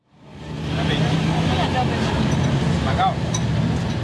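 Busy street-market ambience fading in during the first second: scattered voices talking over a steady low rumble of traffic.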